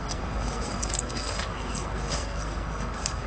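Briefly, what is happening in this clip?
A cat raking dry dirt and gravel with its front paws to cover its droppings: a run of short, dry scratches, some in quick clusters.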